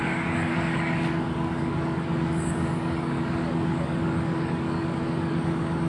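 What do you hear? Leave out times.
Hino AK8 coach cruising at a steady speed, heard from inside the cab: a steady diesel engine drone mixed with road and wind noise.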